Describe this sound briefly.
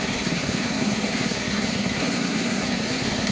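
Circular sawmill running steadily between cuts, its drive engine and spinning head saw holding one constant pitch with no log in the blade.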